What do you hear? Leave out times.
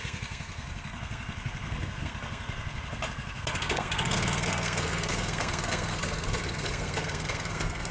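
Small engine of a walk-behind rice transplanter running steadily while it plants seedlings.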